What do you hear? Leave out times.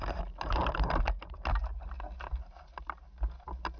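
Airsoft MP5 SD6 replica firing two full-auto bursts.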